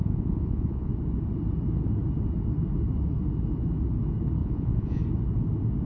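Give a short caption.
Steady low cabin roar of a Boeing 737-8 MAX in descent on approach with flaps extended, heard from a seat behind the wing: airflow and its CFM LEAP-1B engines, with a faint steady high whine over it.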